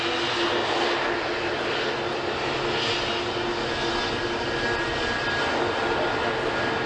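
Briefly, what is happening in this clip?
Boeing 777-9's twin GE9X turbofans running at low taxi power as the airliner rolls slowly past, a steady jet whine over an even rush with a constant low hum.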